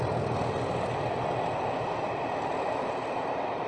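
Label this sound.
locomotive engine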